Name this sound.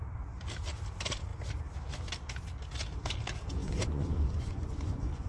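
makeup case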